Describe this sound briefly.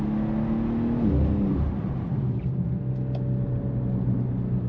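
BMW M2 G87's twin-turbo 3.0-litre inline-six breathing through an Akrapovic exhaust while driving. Revs climb in several short pulls, each cut off by a drop in pitch at the gear change, between long stretches of steady cruising.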